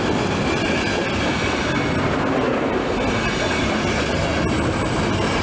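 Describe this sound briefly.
A Polish EU07 electric locomotive and its train of passenger coaches passing close by at speed. The noise builds as the train approaches, holds as the coaches' wheels run past on the rails.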